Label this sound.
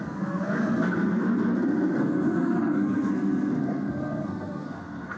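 roller coaster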